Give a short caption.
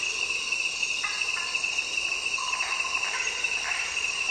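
Natural soundscape recording of a dense insect chorus, crickets trilling steadily at a high pitch, with short calls scattered through it.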